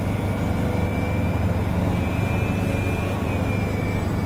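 Twin electric motors and propellers of a Dynam Grand Cruiser RC model plane whining faintly in flight, the pitch dipping slightly about three seconds in, over a steady low rumble.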